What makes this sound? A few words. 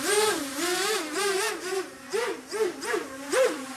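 quadcopter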